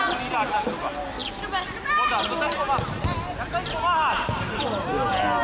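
Young footballers' high voices shouting and calling out across the pitch, with the thud of a football being kicked about three seconds in and again about a second and a half later.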